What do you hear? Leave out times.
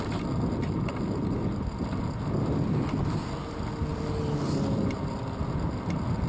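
Wind buffeting the microphone of a handlebar-mounted camera on a bicycle riding along a paved road: a steady low rushing that rises and falls.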